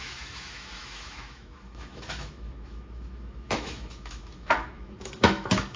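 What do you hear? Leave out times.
Things being unpacked and handled: rustling and rubbing, with a scatter of short knocks and clatters as objects are picked up and set down.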